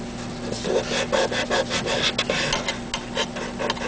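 Fingertips rubbing tape down firmly over a BGA chip on a circuit board: a run of short, irregular scratchy strokes starting under a second in, with a couple of sharper clicks near the middle.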